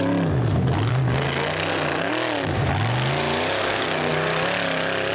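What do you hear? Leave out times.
Rock bouncer's engine revving hard as it climbs a steep dirt hill, the revs rising and falling over and over, with several sharp drops as the throttle is lifted and reapplied.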